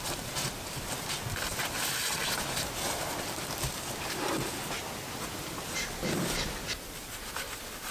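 Footsteps and rustling on dry leaf litter and twigs, with a few knocks and a louder thump about two-thirds of the way through, then light scratching and clicking as small sticks are handled at a fire ring.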